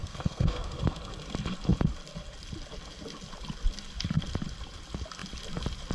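Muffled underwater sound heard through a camera's waterproof housing during a freedive: a low water rumble with scattered dull knocks and clicks.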